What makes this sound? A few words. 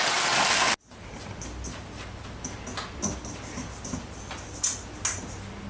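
paper bag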